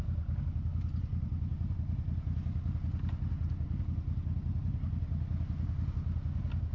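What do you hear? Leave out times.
Quad bike (ATV) engine running steadily at an even speed, without revving.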